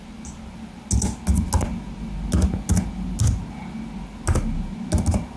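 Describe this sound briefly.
Typing on a computer keyboard.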